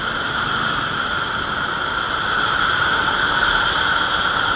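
Steady rushing noise and whine of a motorcycle ride in slow traffic, heard through a helmet-mounted camera, growing slightly louder towards the end.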